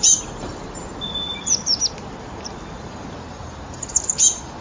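Small bird chirping: short, high, quickly falling notes in little clusters at the start, about two seconds in, and four or five in a row near the end, over a faint steady hiss.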